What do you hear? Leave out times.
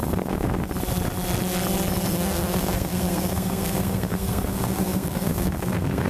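DJI Phantom 2 quadcopter's electric motors and propellers droning steadily, heard close up through the GoPro hung beneath it, with wind buffeting the microphone.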